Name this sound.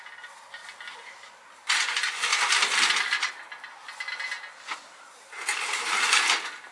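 mechanism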